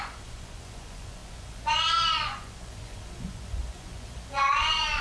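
Domestic cat meowing: the tail of one meow at the very start, then two more, about two seconds in and near the end, each under a second long.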